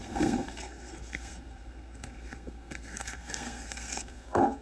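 A sleeved trading card handled and slid into a rigid clear plastic top loader, with faint plastic rustling, then two sharp knocks about half a second apart near the end.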